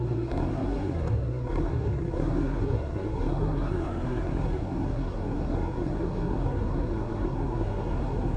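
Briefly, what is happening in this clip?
Engine of a 200cc quad bike (ATV) running as it is ridden, the revs rising and falling again and again with the throttle.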